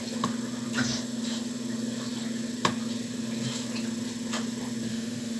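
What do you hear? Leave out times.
Scattered light clicks and ticks of a computer mouse and scroll wheel working a zoom-out in Google Earth, over a steady low electrical hum.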